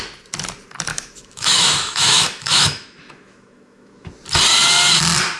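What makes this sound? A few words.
cordless drill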